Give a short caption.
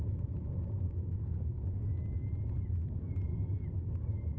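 Steady low rumble of wind buffeting the microphone of a camera riding along on a moving bicycle.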